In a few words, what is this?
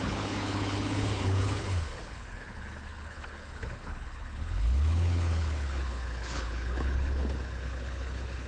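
SUV engine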